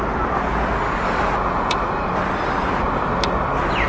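Steady hum of distant road traffic. Two brief high ticks come about two and three and a half seconds in, and a short falling chirp starts at the very end.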